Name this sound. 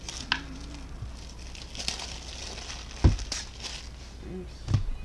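card pack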